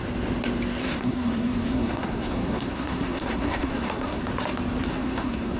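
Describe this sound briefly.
Soft rustles and small scattered clicks of a hand petting a cat's fur close to the microphone, over a steady low hum.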